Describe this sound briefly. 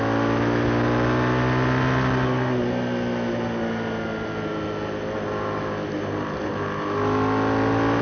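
Yamaha MT-07's 689 cc parallel-twin engine under way, with the rider's seat close to the engine. The revs rise and fall over and over, climbing in pitch under acceleration and dropping back as the throttle is eased between bends.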